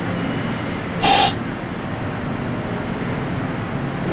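One short, sharp kiai shout from a karateka about a second in, over a steady hiss.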